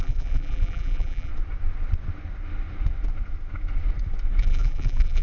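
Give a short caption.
Wind buffeting a helmet-mounted action camera while a downhill mountain bike rattles over a rough, rocky dirt trail at speed.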